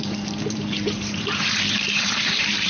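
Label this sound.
draining water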